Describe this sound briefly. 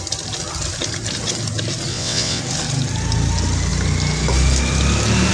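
Wooden spatula stirring and scraping thick halwa in an aluminium pan, the mixture sizzling softly on a low flame.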